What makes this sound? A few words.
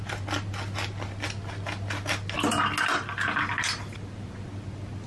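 spice grinder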